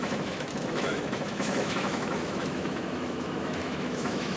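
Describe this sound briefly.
A 2002 Blue Bird CS transit bus under way, heard from inside: the Cummins ISC diesel drones under steady road noise, with an irregular clatter of rattles from the body and fittings.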